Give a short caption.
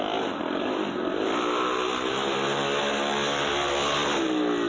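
Racing lawn tractor engines running hard, their pitch rising and falling repeatedly as they lap a dirt track.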